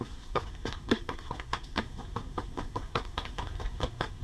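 Wooden paintbrush handle stirring shimmer powder into a glue medium in a small plastic tub, clicking and scraping against the tub's sides in a quick, uneven run of about four or five clicks a second.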